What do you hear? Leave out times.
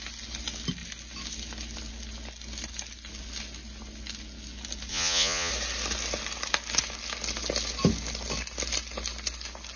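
Egg-dipped bread slices for French toast laid into hot oil in a stainless skillet.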